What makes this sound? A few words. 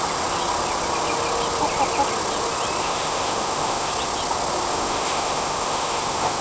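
chicken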